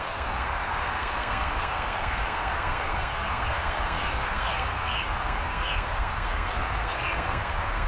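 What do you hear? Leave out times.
Distant passenger train running along an electrified line, heard as a steady rumble and rolling noise across open fields.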